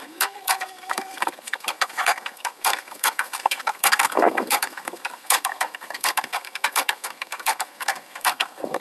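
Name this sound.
staple gun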